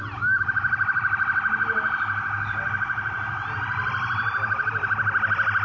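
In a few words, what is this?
siren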